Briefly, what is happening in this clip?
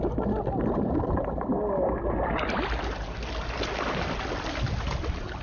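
Large carp gurgling and splashing at the water's surface as they crowd in for bread.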